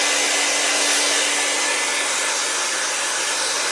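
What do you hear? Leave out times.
Hand-held hair dryer blowing steadily, a loud even rush of air with a faint steady hum under it, drying freshly applied chalk ink on fabric before it is heat-set.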